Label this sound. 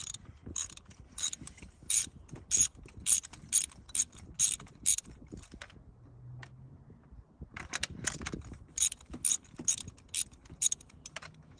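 ratchet wrench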